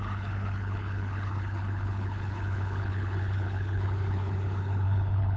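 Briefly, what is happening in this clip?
Diesel farm tractor running steadily under load while its rotary tiller churns flooded paddy mud, with a whine that slides up and down in pitch.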